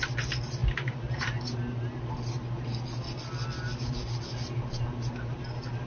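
Stiff bristle brush scrubbing a phone's motherboard in repeated short scratchy strokes, cleaning corrosion left by water damage, over a steady low hum.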